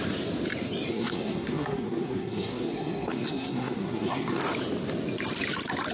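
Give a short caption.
Muddy water sloshing and trickling as wet toy cars are lifted out and handled, with scattered light clicks of the toys.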